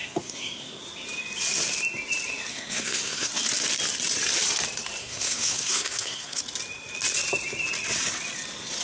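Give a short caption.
Dry leaf litter rustling, with small twigs and sticks cracking and clicking, as a ground trap is set by hand on the forest floor.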